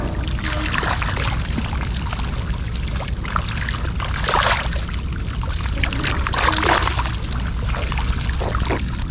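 Shallow water sloshing and splashing as someone wades through it, with louder splashes about halfway through and again a couple of seconds later, over a steady low rumble.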